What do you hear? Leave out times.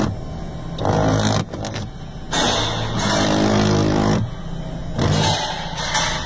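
Electric power-window motor in a truck door run in repeated short bursts, a steady buzzing whir each time. The window regulator cable has come loose and flops behind the glass instead of moving it.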